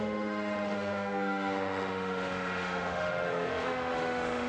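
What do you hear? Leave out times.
ACA P-15 480-volt outdoor warning siren sounding the attack signal as its horn rotates.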